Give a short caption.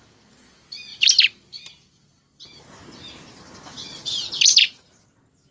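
Bar-winged prinia (ciblek) calling.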